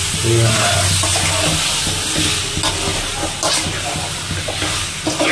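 Raw mutton pieces being stirred into onion-and-spice masala in an aluminium kadhai with a metal spoon: a steady frying sizzle, with the spoon scraping and twice knocking sharply against the pan near the middle.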